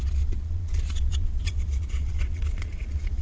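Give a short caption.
Close-up handling of 3D puzzle pieces: irregular small clicks, taps and scrapes scattered throughout, over a steady low hum.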